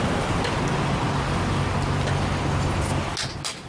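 Steady low hum of road traffic, then a few quick sharp taps near the end as a hand slaps a sticker onto a wall and presses it flat.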